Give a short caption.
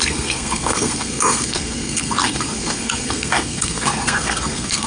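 Close-up eating sounds.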